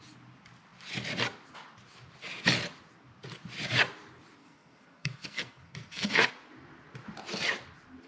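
Steel drywall taping knife scraping joint compound across a mesh-taped drywall joint, about six strokes roughly a second and a half apart: the first coat being pressed into the tape.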